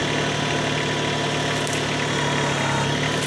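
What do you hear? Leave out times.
LS MT125 sub-compact tractor's diesel engine running steadily while its front loader works.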